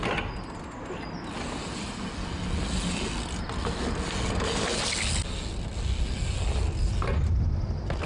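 BMX bike rolling over cobblestones with a ratcheting, mechanical rub. It builds to a louder rush of tyre noise that cuts off suddenly about five seconds in as the bike rides the brick quarter pipe.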